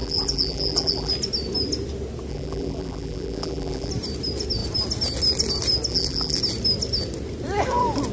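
A small songbird singing a quick run of sharp, high notes, about three a second, in two bouts of roughly three seconds each, over a steady low rumble.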